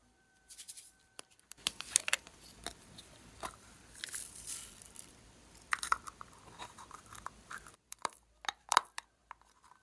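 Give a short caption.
Small plastic pineapple-shaped container being handled and its lid twisted open: scattered sharp plastic clicks and crackles.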